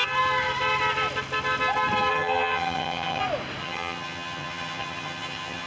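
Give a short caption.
Several car horns honking in long, overlapping blasts from passing traffic.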